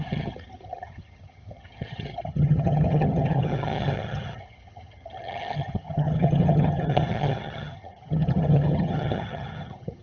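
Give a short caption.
A diver breathing underwater.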